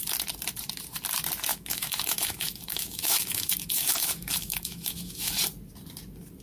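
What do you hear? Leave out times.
Foil wrapper of a trading-card pack being torn open and crinkled by hand.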